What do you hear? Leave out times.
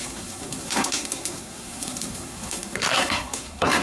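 A long metal rod and a shovel scraping at and breaking up the dried clay seal around a sealed tandoor's domed lid, to open it after cooking. It comes as several irregular gritty scrapes and crunches.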